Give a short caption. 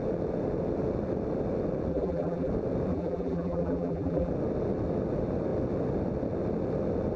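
Microlight trike's engine and pusher propeller running steadily in cruising flight, mixed with wind rushing over the microphone. A steady hum sits under the loud, even noise.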